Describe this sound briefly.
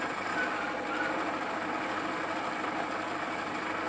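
Motor-driven metal meat grinder running steadily while grinding bread.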